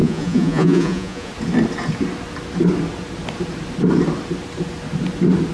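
Soft knocks and rubbing from a mower deck's belt, pulley and spring tensioner being worked by hand while the belt is pushed onto the pulley under tension, with a sharper knock about half a second in.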